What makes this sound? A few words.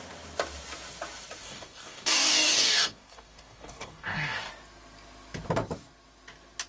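motor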